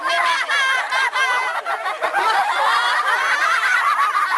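A crowd of children laughing and giggling together, many high voices overlapping.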